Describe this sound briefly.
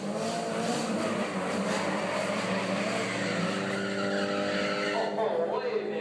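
Drag-racing car engines revving, their pitch rising and falling repeatedly.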